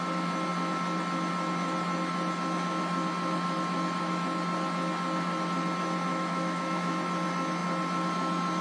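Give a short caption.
Stand mixer with twin wire whisks beating egg whites into meringue while sugar goes in.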